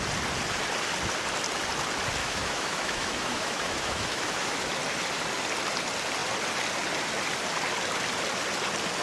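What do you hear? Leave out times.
Steady downpour of rain, an even hiss of falling water.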